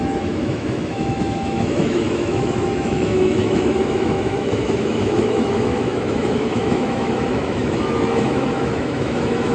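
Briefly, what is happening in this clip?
Electric commuter train running along the rails beside the platform, with a steady rumble and a motor whine that rises in pitch.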